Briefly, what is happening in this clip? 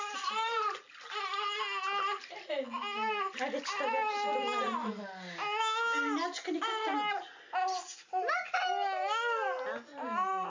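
Newborn baby crying in long, high, wavering wails with short breaks, while water splashes in a small baby bathtub.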